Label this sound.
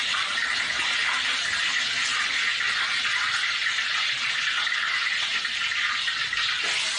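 frying oil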